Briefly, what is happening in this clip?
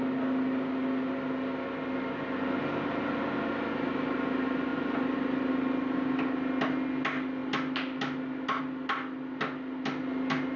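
Hammer blows in a workshop.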